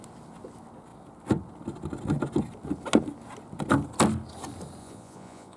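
Black plastic hatch cover on the front storage compartment of a Bluefin Kingfisher kayak being unlatched and lifted off: a string of sharp clicks and knocks from about one and a half seconds in until after four seconds.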